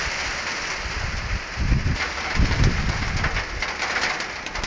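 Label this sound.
rain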